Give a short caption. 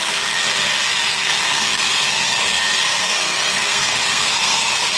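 Ryobi table saw running with a steady, loud, high motor whine while narrow poplar and alder strips are ripped through the blade.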